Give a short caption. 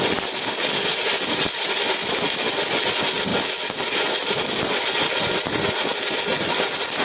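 Electric arc welding.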